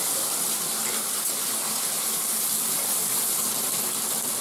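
Handheld shower sprayer spraying water steadily onto a Newfoundland dog's thick coat, the water splashing and running off into a stainless-steel grooming tub.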